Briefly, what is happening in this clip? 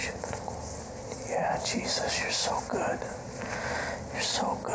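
A man whispering a prayer under his breath.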